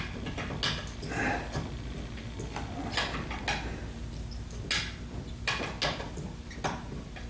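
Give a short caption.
Sharp, irregularly spaced metal clicks and clinks, about a dozen, from a hand wrench working on the engine's valve cover hardware.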